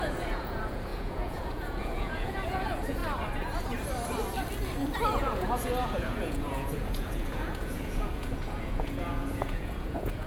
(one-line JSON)
{"title": "Chiang Kai-Shek Memorial Hall Station, Taipei - MRT stations", "date": "2013-06-14 18:43:00", "description": "in the MRT stations, Sony PCM D50 + Soundman OKM II", "latitude": "25.03", "longitude": "121.52", "altitude": "19", "timezone": "Asia/Taipei"}